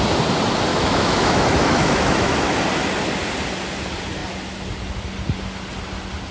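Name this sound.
ocean surf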